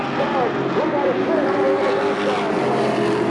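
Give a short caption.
Racing trucks' engines running around a short oval, a dense steady drone with many engine notes rising and falling in pitch as trucks pass, with a voice mixed in.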